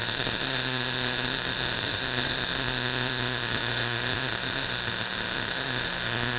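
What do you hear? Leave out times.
Semi-automatic MIG welding arc from a DECAPOWER XTRAMIG 200SYN in synergic mode at 120 A and 17.5 V, laying a bead on 2 mm-wall square steel tube.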